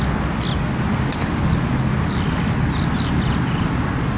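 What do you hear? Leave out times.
Steady outdoor background hum of road traffic.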